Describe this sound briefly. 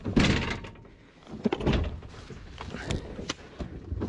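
Pit bike being loaded into a pickup truck bed: a series of irregular thunks and clunks as the bike knocks against the tailgate and bed liner.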